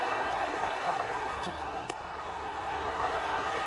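Steady crowd noise in a cricket stadium, with a single sharp crack of bat striking ball about two seconds in.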